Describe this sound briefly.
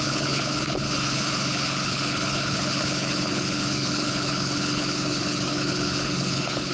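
Tow boat's engine running steadily at towing speed, heard from aboard the boat, under a steady rushing hiss.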